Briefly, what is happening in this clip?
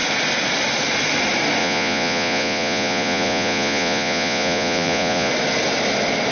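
Eurofighter Typhoon's twin EJ200 turbofans running at taxi power as the jet rolls past close by: a steady high whine over the rush of jet noise.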